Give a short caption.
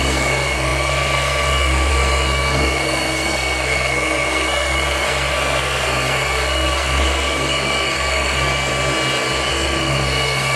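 Handheld electric paint-correction machine running steadily on a car hood, with a constant whine.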